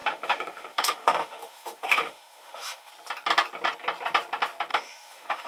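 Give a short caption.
Steel bar clamps being set and screwed tight around a glued-up wooden shelf box: irregular clusters of sharp metallic clinks and knocks as the clamps are handled and their bars and jaws strike the wood and the bench.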